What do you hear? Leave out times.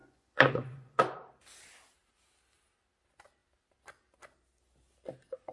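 DeWalt cordless drill/driver whirring in three short spurts as it sets screws.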